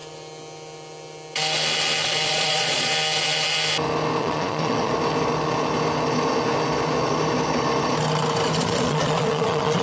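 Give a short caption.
Stick (arc) welding crackle in short bursts on steel bar.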